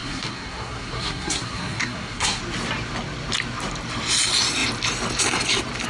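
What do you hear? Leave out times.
A person eating Top Ramen instant noodles with chopsticks: wet chewing and small mouth clicks.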